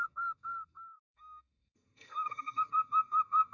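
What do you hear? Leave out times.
Zebra dove (perkutut) cooing.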